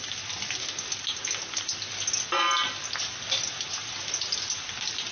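Sliced onions sizzling and crackling in hot oil in a kadhai, just after being added, with many small pops throughout. About two and a half seconds in there is one brief pitched sound.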